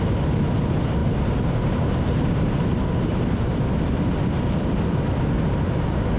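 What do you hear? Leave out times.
Motorcycle on the move: engine running under steady road speed, mixed with heavy wind and road noise.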